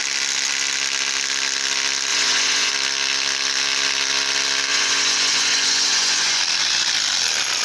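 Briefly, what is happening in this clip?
Corded rotary hammer drill boring into a brick wall.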